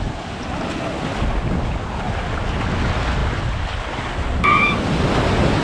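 Sea surf washing onto the beach, with wind buffeting the microphone. A short high-pitched tone cuts through about five seconds in.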